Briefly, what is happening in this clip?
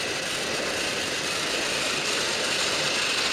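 Battery-powered Trackmaster toy train motors whirring as the plastic trains run along plastic track, growing louder as the engine nears.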